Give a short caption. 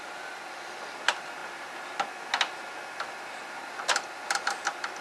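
Coax cables being handled and fastened with plastic zip ties: scattered light clicks and taps.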